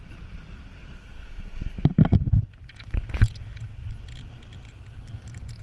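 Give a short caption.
Sea water lapping and gurgling against a plastic sit-on-top kayak over a steady low rumble, broken by a few sharp knocks.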